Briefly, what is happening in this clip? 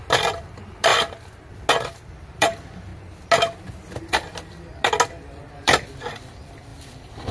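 Pickaxe blows into hard, stony soil while digging: a few scattered strikes.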